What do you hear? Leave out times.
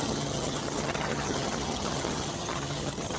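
Wind buffeting the microphone: a loud, steady rush of noise with a deep rumble.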